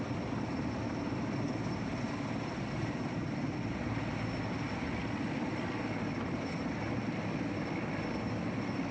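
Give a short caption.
Sikorsky S-64 Skycrane heavy-lift helicopter hovering low overhead with a lifting frame slung beneath it: a loud, steady rumble of rotor and turbine engine noise, with a thin high turbine whine over it.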